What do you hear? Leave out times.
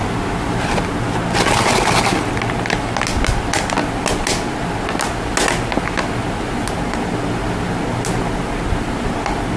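A cardboard chocolate gift box with a clear plastic window being handled: sharp clicks and crackles of the packaging.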